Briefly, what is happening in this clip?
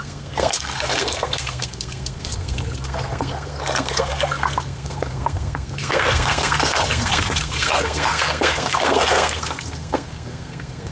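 Muddy shallow water sloshing and trickling in several irregular bursts, as from someone wading and scooping in a small pool.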